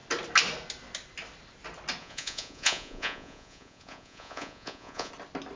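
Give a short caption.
Irregular metallic clicks and knocks of a socket wrench on an extension being fitted to and worked on the injection pump sprocket nut of a BMW M51d25 diesel engine, tightening the nut. The clicks come scattered and uneven.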